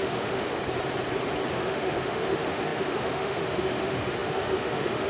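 Steady rush of air-conditioning blower noise, with a thin high-pitched whine held on top.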